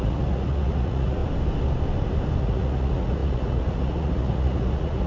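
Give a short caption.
Steady rushing cabin noise of an Airbus A320 flight deck in flight during descent: airflow and air conditioning, even and unbroken, heaviest in the low range.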